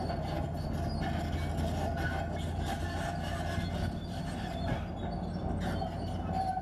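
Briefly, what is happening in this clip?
Komatsu D65P crawler bulldozer moving dirt: its steel tracks squeal steadily and clank over a low diesel engine drone as it crawls forward under load.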